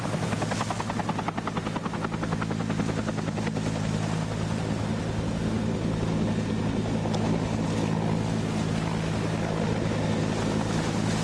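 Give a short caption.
Two-bladed Huey-type military helicopter flying low and circling, with a steady rotor drone and a turbine whine that comes and goes as it passes.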